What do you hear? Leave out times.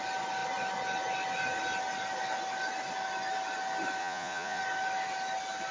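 Handheld hair dryer with a pick-comb nozzle running steadily, a rushing airflow with a steady motor whine.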